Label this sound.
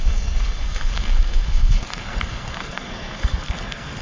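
rain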